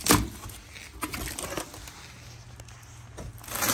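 A cardboard shipping box being opened and handled: a sharp knock about a third of a second in, then the flaps scraping and rustling, busier near the end.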